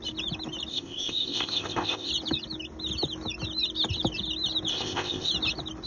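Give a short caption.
Flock of 19-day-old chicks peeping continuously in many short overlapping calls while pecking at grain in a plastic feeder, with frequent sharp pecking clicks. A steady low hum runs underneath.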